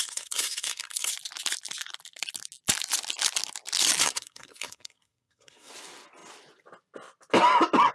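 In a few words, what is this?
card pack wrapper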